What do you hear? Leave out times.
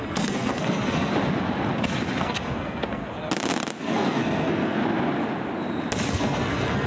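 Aerial fireworks display.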